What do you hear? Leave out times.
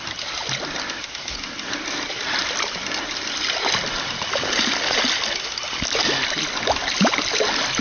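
Small river water trickling and lapping at an inflatable boat.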